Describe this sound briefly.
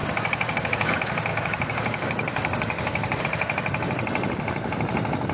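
Sifang two-wheel power tiller's single-cylinder diesel engine running steadily under load, a rapid, even chugging, as it pulls the tiller through wet paddy mud.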